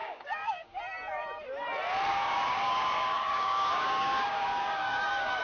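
A crowd of students shouting and cheering. About one and a half seconds in, the voices merge into one long, loud held yell that stops at the very end.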